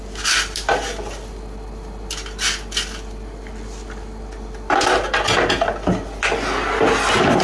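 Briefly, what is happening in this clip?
Philips Airfryer XXL's basket drawer pulled out, frozen fries rattled and turned in the basket.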